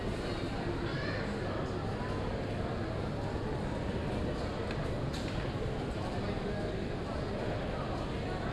Flight Forum, Eindhoven, Nederland - Eindhoven Airport
Waiting in the boarding area.
Binaural recording.
21 August 2015, 12:45